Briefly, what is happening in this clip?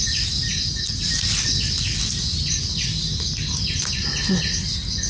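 Forest insects and birds calling.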